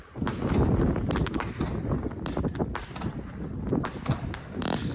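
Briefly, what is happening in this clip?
Fireworks going off in a rapid, irregular string of sharp bangs as shells launch and burst.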